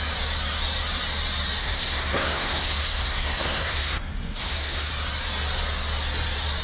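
Aerosol can of 3M General Trim Adhesive spraying glue in a steady hiss, with a short break about four seconds in.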